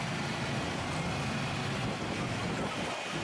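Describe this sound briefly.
Farm tractor engines running steadily as a line of tractors drives slowly past, one after another.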